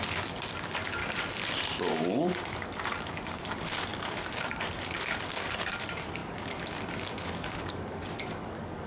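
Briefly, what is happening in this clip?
Clear plastic parts bag crinkling and rustling as it is torn open and handled.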